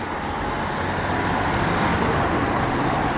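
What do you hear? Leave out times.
Road traffic: cars and vans idling and moving past, a steady drone of engines and tyres.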